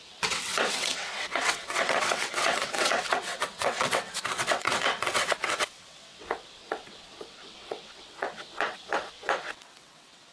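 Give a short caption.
Kitchen knife chopping onion on a wooden cutting board.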